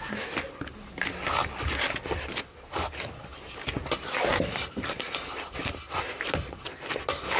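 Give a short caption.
Hands kneading a large mass of khajoor dough in a stainless steel basin.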